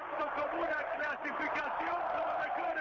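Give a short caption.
Spanish-language radio football commentator's long, unbroken goal cry, one loud voice held with a wavering pitch and no pause.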